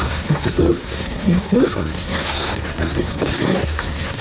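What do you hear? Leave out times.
French bulldog chewing and gnawing on a cooked octopus tentacle, with irregular wet bites and mouth smacks. A steady low hum runs underneath.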